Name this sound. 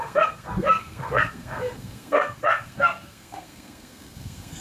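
dog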